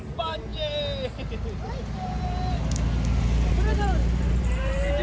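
A car engine rumbling low as a car in a slow procession comes up and passes close by, growing louder to its peak a little past the middle, with voices and calls over it.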